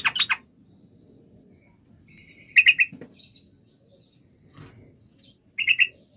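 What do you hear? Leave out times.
Yellow-vented bulbul singing in loud, repeated outbursts.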